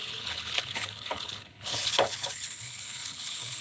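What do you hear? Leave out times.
Toy RC off-road car's small electric motor whirring.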